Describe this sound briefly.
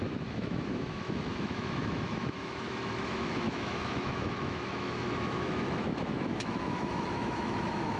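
Racing kart engine heard onboard, running hard with the revs rising and falling through the corners over rushing wind noise.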